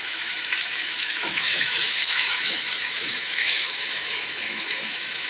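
Ginger-garlic paste frying in hot oil with onions and green chillies in a pot: a steady sizzle, with faint sounds of stirring now and then.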